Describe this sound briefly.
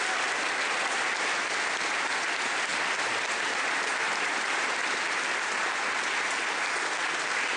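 Audience applauding.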